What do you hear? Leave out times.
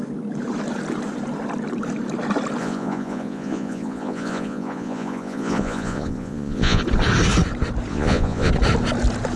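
Boat engine running at a steady speed, a constant hum under a wash of wind and water noise.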